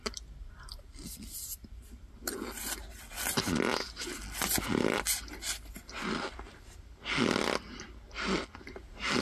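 Mouth crunching and chewing cornstarch in irregular bursts, with louder crunches about three and a half, five and seven and a half seconds in.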